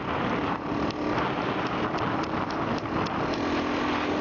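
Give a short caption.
X18 super pocket bike's small two-stroke engine running under way.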